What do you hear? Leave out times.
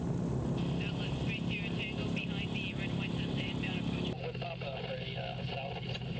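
Douglas DC-3's radial piston engines running steadily, heard from inside the cabin as a low drone.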